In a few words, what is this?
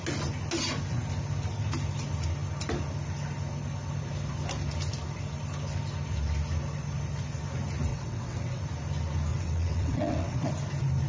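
wok and spatula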